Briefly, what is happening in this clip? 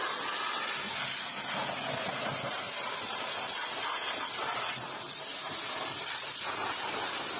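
Pressure washer lance spraying a high-pressure water jet onto a car's body, wheel and the wet ground.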